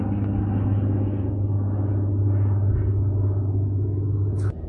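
A steady, low, engine-like hum with a few even tones, cutting off suddenly near the end.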